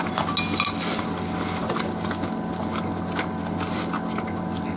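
Mouth noises of someone chewing food, with a few light clicks of chopsticks against a porcelain dish in the first second, the sharpest just before a second in; after that only a faint steady hum and tiny ticks.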